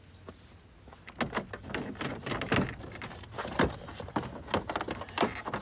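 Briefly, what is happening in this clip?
Plastic interior trim panel being pulled off a 2012 Toyota RAV4's rear hatch.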